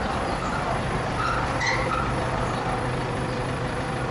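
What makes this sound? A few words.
vehicle engine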